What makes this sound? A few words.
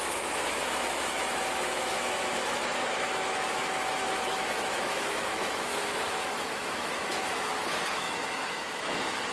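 diesel locomotive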